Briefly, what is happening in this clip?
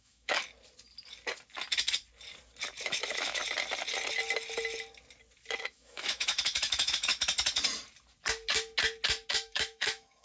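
Mason jar of colonizing mushroom grain spawn shaken by hand for a shake and break, breaking up the mycelium: loose grain rattles and rushes inside the glass, with sharp knocks and clinks of the jar and lid.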